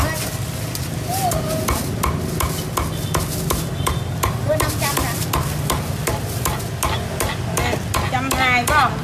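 Cleaver chopping crispy-skinned roast pork on a thick wooden chopping block: a quick, regular series of sharp chops, about three a second, each one a crunch through the crackling skin and a knock on the block.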